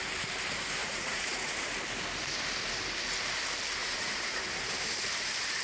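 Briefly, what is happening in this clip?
Steady rush and wash of sea water along the bow of a moving boat, with wind noise on the microphone.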